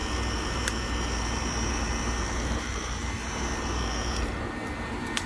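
The 120 V rotary compressor of a DIY heat pump runs with a steady hum and a high whine while pumping the refrigerant charge down and pulling the low side into vacuum. It shuts off abruptly about four and a half seconds in. A couple of sharp clicks are heard, one early and one just after the shutoff.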